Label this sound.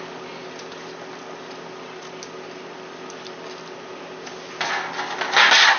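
dishes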